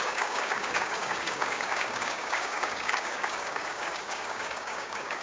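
Audience applauding, a dense clapping that gradually fades toward the end.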